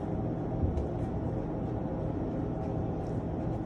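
Steady low room hum with faint, brief crinkles of a paper-wrapped butter stick being rubbed over the tops of hot biscuits.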